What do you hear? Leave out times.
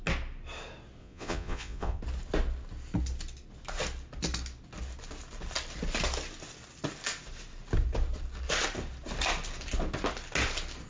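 Sealed trading-card boxes and wrapped card packs being handled and torn open, with plastic wrappers crinkling and tearing and short knocks as boxes and packs are set down on the table.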